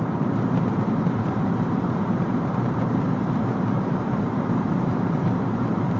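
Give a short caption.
Steady in-flight cabin noise of a Boeing 777-300ER: the even rumble and rush of its GE90 engines and the airflow over the fuselage, unchanging throughout with no separate events.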